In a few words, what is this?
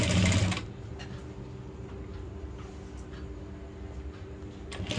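sewing machine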